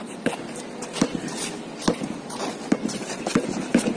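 Basketball dribbled on an outdoor asphalt court: a series of single bounces about once a second, quickening near the end as the player drives, with sneaker footsteps.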